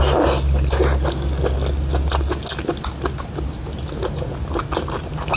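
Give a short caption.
Close-miked biting and chewing of sticky glazed pork large intestine: a steady run of irregular short mouth clicks and smacks, with a few louder smacks along the way.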